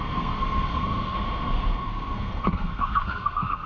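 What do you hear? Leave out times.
Electric go-kart's motor whining, its pitch rising and falling with speed through the corners, over a low rumble with occasional knocks.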